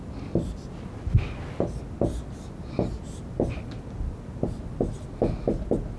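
Dry-erase marker drawing on a whiteboard: a string of short, irregular strokes and taps as lines and a ring are drawn.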